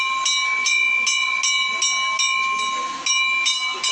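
Temple bells ringing rhythmically during a puja, about three to four strikes a second over a steady ringing tone, with faint voices underneath.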